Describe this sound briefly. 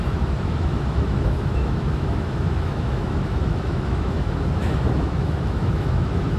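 An EMU900 electric commuter train in motion.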